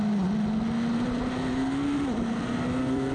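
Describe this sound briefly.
Single-seater formula race car's engine heard from the open cockpit, running hard at high revs, its pitch holding high and steady for long stretches and dipping and recovering a few times as the car slows for bends.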